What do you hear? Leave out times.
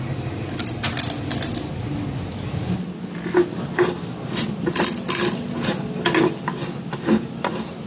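Dry instant-noodle blocks crackling and clicking as they are broken and pushed into a steel meat grinder's hopper.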